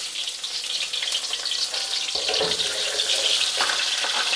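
Onions sizzling steadily in hot frying oil just after being dropped in, with a few faint stirring knocks.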